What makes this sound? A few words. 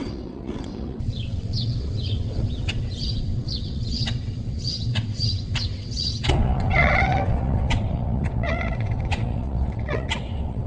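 cat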